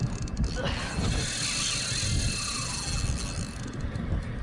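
Spinning reel being cranked under load from a hooked fish, its gears and bail working as line comes in on the bent rod.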